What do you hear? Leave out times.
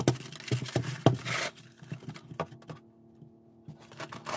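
Sheet of 80-grit PSA sandpaper being handled.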